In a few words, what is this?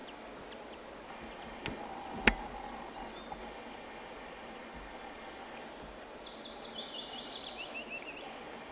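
songbird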